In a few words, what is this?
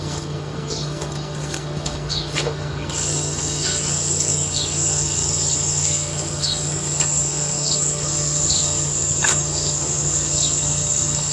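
welding arc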